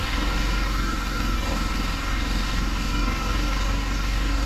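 Kawasaki D-Tracker's single-cylinder four-stroke engine idling steadily, just after starting up without trouble on a newly fitted battery.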